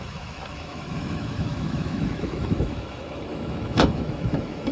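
A steady low rumble, with one sharp metallic click about four seconds in as the paddle latch of a truck body's side toolbox compartment is released.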